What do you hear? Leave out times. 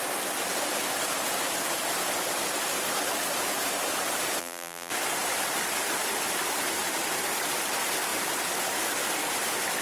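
Steady rush of a jungle stream's water running over rocks, even and unbroken.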